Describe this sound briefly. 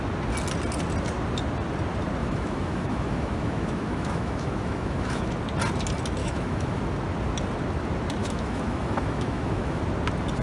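Metal climbing hardware, carabiners and cams racked on a lead climber's harness, clinking in light, scattered jingles as he moves up a crack, over a steady background hiss.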